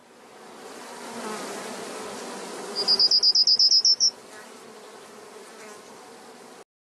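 Insect chirping: a loud, rapid run of high pulses, about eight a second for just over a second, in the middle of a fainter steady hum and hiss. The background fades in at the start and cuts off suddenly near the end.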